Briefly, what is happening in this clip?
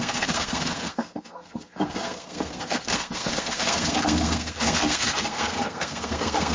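A cloth in a gloved hand rubbing and scrubbing grime off a painted wooden door, in repeated strokes.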